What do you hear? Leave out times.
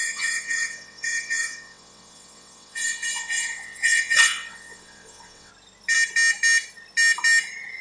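Jyoti Dhaman-III ICU ventilator sounding its alarm just after ventilation is started.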